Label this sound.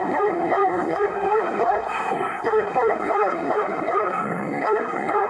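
dog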